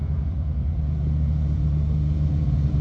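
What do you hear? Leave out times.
Motorcycles passing on a winding road, engines revving and changing pitch through the bends, first a sport bike.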